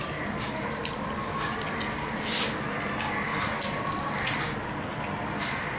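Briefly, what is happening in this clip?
Close-miked hand-eating sounds: a man chewing rice and curry and working it with his fingers on a steel plate, giving irregular wet smacks and clicks over a steady background hiss.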